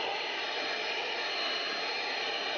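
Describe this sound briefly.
Vacuum cleaner with a brush nozzle running, drawn over a cat's coat to suck up loose fur.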